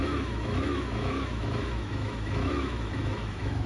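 Honda CB Shine 125's single-cylinder four-stroke engine running on choke just after a cold morning start, revved up and down in several short throttle blips. It would not start without the choke; the mechanic puts its hard cold starting down to a carburettor mixture set lean for fuel economy.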